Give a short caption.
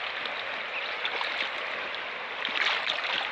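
Shallow river rushing over a riffle: a steady hiss of flowing water that swells louder a few times.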